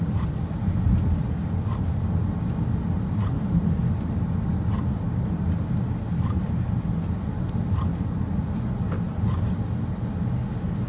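Road noise inside the cabin of a 2018 Honda Accord Sport 1.5 driving on a rain-soaked road: a steady low rumble of tyres with the hiss of water under them. A faint tick repeats about every second and a half, in time with the windshield wipers.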